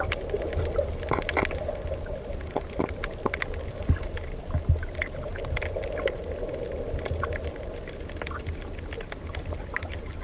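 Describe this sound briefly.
Muffled underwater sound through a waterproof camera housing: a steady low rumble of water with a hiss that swells and fades, dotted with irregular sharp clicks.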